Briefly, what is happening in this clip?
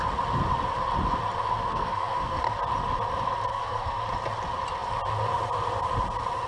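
Wind rushing and buffeting over the microphone of a camera on a racing bicycle at speed, over a steady whir from tyres and drivetrain.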